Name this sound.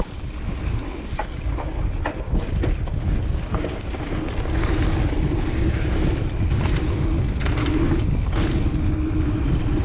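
mountain bike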